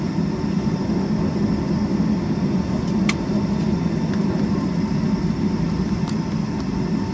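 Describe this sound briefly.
Steady low rumble inside a Boeing 757-200's cabin while the airliner taxis.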